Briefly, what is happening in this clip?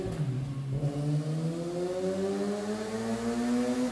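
Kawasaki ZX-6R 636's inline-four engine held at high revs through the stock exhaust.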